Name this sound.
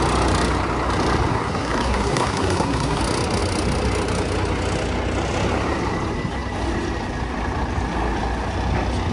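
truck engine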